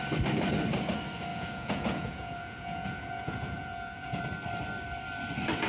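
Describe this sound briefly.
Level crossing alarm ringing steadily as two eight-car Meitetsu electric trains pass in turn, their wheels clattering rhythmically over the rail joints.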